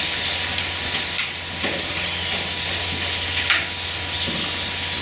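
An insect chirping in a steady, even rhythm of about three high-pitched pulses a second, over a low steady hum.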